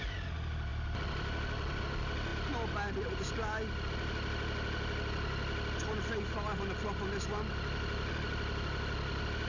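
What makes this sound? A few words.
motorcycle engine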